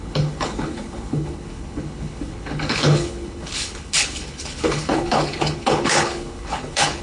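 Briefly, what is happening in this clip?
Irregular clicks, knocks and scrapes of a Kärcher ash vacuum's hose and extension tubes being handled and fitted together and onto the machine's inlet. The vacuum is not running.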